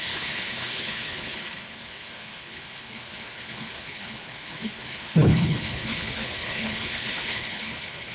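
Hair dryer blowing steadily: a hiss of rushing air with a faint high whine. A short low thump comes about five seconds in.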